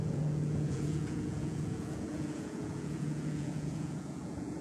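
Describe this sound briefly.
NefAZ 5299 city bus running along the road, its engine and drivetrain heard from inside the passenger cabin.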